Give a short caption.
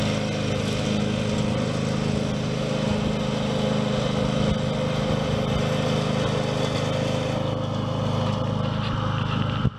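Ride-on lawn mower's engine running steadily while it mows grass, growing louder as the mower comes closer.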